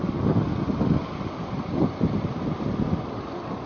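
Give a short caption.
Fishing boat engines running over the wash of breaking surf.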